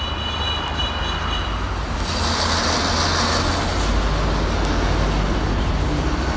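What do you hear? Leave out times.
Outdoor road traffic: a steady low rumble of passing heavy vehicles.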